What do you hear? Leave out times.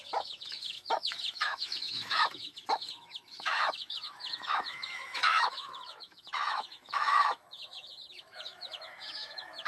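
Backyard chickens clucking.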